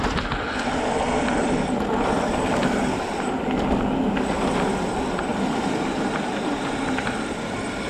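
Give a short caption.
Tyre rolling noise and wind on the camera from a Specialized Turbo Levo e-mountain bike riding over pavement and rough concrete.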